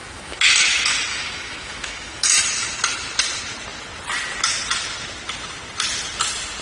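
Sharp metallic clinks and ticks, about seven at irregular intervals, as bolts on a steel roller bracket are tightened to fix its width. The loudest come about half a second in and about two seconds in.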